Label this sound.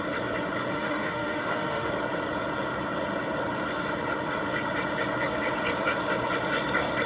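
drone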